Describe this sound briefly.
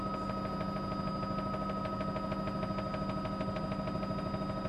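Helicopter in flight: a steady turbine whine with several constant pitches over a fast, even beat from the main rotor.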